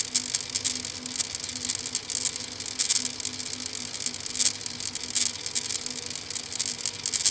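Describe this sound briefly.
A steady, dense crackling hiss over a low, constant hum on a live webcam's audio feed.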